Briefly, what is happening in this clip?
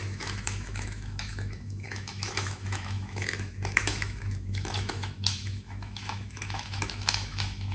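Several cats crunching dry kibble, a dense, irregular run of crisp crunches from many mouths at once, over a steady low hum.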